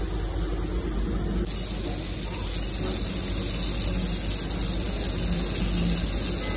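Fish and prawns shallow-frying in hot oil in a pan: a steady sizzle, a little brighter and louder from about two seconds in.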